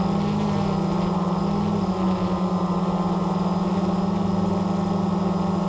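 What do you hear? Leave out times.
Blade 350 QX3 quadcopter's brushless motors and propellers buzzing steadily in flight, heard close up from the GoPro mounted on it. The pitch wavers a few times as the motor speeds change.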